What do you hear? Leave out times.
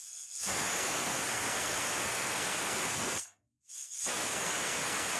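Pressure cooker's weighted whistle valve venting steam in a loud, steady hiss with a high shrill note in it, the sign that the cooker has reached pressure.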